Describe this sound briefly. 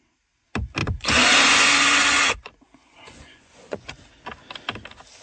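Cordless drill/driver spinning out the small screws that hold the radio display in the dash, in two short bursts.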